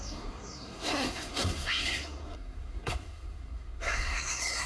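A cat crying out, followed a second or so later by a single sharp click and, near the end, a stretch of scratchy noise.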